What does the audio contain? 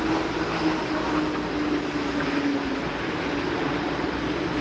Sound effects > Vehicles
Tram decelerating to steady speed whilst approaching to pass by. Recorded from an elevated position next to the tram track, with the default device microphone of a Samsung Galaxy S20+. TRAM: ForCity Smart Artic X34